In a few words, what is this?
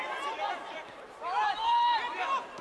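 crowd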